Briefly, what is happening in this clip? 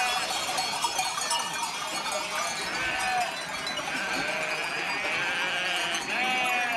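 A large flock of sheep on the move, their neck bells clanking continuously, with many sheep bleating.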